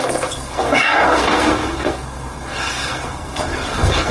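Hot steel rod scraping and grating against another steel bar as it is levered round it to wrap a knot. The louder scrapes come about a second in and again near the end, with quieter rubbing between.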